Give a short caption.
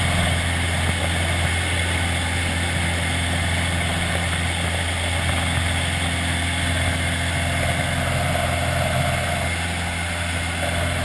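Single-engine light aircraft's piston engine and propeller running in flight: a steady drone with a strong low hum.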